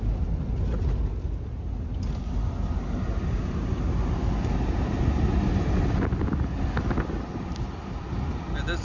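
Steady low rumble of a semi-truck driving on the highway, heard from inside the cab.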